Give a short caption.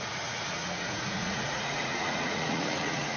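Narrow-gauge steam locomotive No. 190 (Lyd, a 2-6-2 tank engine) hissing steam as it stands and edges slowly along.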